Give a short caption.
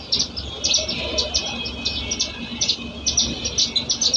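House sparrows chirping.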